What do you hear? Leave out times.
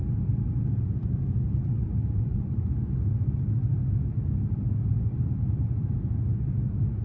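Steady low rumble of a jet airliner in flight, engine and airflow noise heard inside the cabin.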